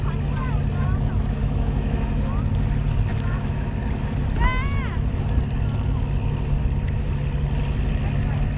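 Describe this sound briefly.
An engine running steadily at one constant pitch, with faint voices in the background.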